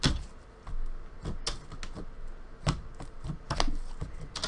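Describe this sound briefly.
Slime being squished and stretched in the hands.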